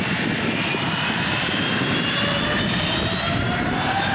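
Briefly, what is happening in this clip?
Boeing 757-200's Rolls-Royce RB211 turbofans running at low thrust as the airliner taxis and turns on the runway: a steady rush with whining tones that drift up and down in pitch.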